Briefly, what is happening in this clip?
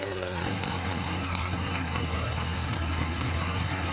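Stihl chainsaw cutting through a log.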